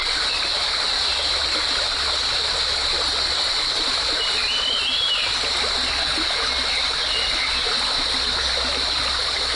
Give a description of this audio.
Walking along the stream, The sound of water streams, Bird calls, Crowing sounds, Cicadas cry